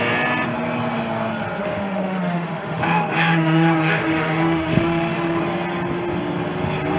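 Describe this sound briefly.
Engines of several hot saloon racing cars, small front-wheel-drive saloons, running hard and changing pitch as the pack laps the oval.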